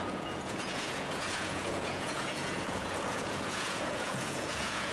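Long-reach demolition excavator running while its hydraulic crusher jaw breaks concrete off a wall: a steady engine note under continuous crunching and the clatter of falling rubble.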